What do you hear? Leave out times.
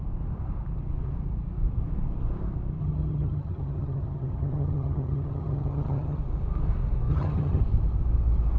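Riding a Yamaha automatic scooter on a road: steady wind and road rumble on the rider's microphone over the scooter's engine, as it speeds up a little in traffic.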